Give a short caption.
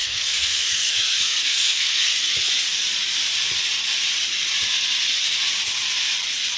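A loud, steady high-pitched hiss throughout.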